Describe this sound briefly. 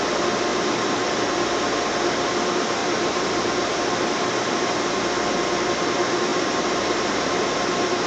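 An electric passenger train pulling out of an underground station.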